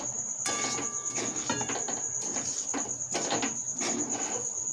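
Metal spoon scraping and clinking against an aluminium kadai while dry, crumbly semolina upma is stirred; twice a strike leaves a short metallic ring. A steady high-pitched trill runs underneath.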